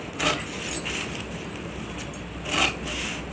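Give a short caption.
Tailoring scissors cutting through quilted fabric on a table: irregular crisp snips and blade clicks.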